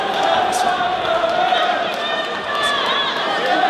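Boxing crowd of many voices shouting and calling out over one another, with no single voice standing clear.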